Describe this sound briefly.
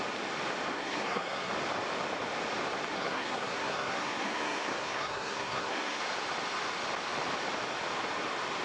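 Steady rushing of airflow over a camera riding on a radio-controlled jet in flight, with the model's JetCat 160SE turbine running.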